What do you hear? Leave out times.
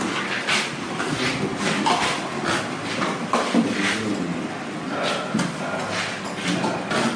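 Spoons and plates clinking and knocking at a meal table, a scatter of sharp clicks throughout, over a low murmur of indistinct voices in the room.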